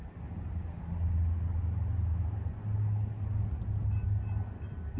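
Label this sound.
train horn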